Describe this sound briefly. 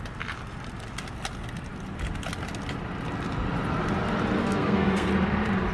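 Close-up chewing of a crusty banh mi baguette, with small crackling crunches of the bread crust.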